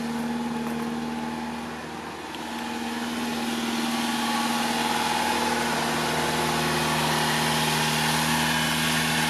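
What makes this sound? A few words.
truck engine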